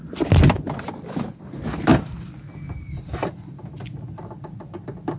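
Rex Milano scooter's plastic seat being shut: a heavy thump about half a second in, then a sharp click at about two seconds, followed by light scattered clicks and handling noise.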